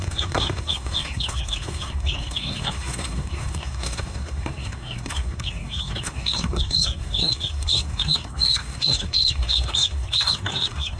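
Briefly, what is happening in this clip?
Pekin ducklings peeping.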